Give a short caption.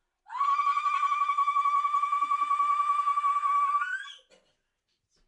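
Hand claps from a group trailing off.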